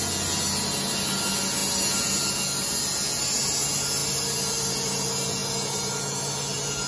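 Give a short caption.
Electric band sawmill running, its drive motor and band blade giving a steady hum with a hiss over it.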